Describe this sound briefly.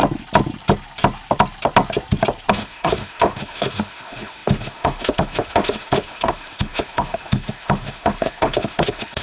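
Steel cleaver chopping rapidly on a thick wooden chopping block, mincing fish.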